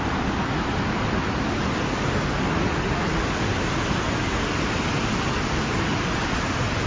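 A fast, rocky burn rushing over boulders and small waterfalls: a steady, loud rush of water.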